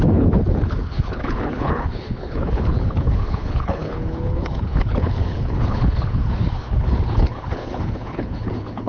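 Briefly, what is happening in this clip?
Wind buffeting the action-camera microphone over the steady rumble of a Nukeproof Mega mountain bike's tyres on a rocky dirt trail at descending speed, with frequent small knocks and rattles from the bike over the stones.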